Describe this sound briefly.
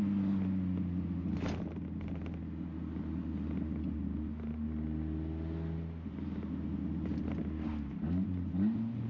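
Turbocharged 1.6-litre four-cylinder of a B13 Nissan Sentra heard from inside the cabin while driving.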